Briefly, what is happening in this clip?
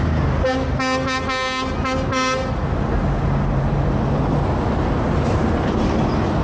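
Heavy trucks running past in a convoy, with air horns tooting.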